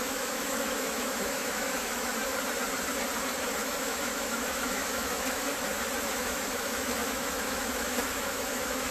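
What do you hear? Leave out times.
A swarm of Korean native honeybees (Asian honeybees) pours out of the hive, making a steady, dense buzzing hum: the colony is swarming.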